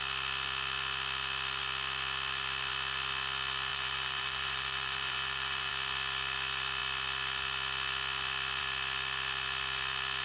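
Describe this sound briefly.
Ryobi P737 18-volt cordless power inflator running steadily, its small compressor pumping air into a flat riding-mower tire through its hose. Its buzz holds without a break.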